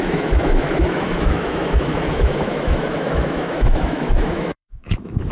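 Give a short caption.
A shallow creek rushing over rocks in riffles, with frequent low thuds of footsteps on the rocky bank.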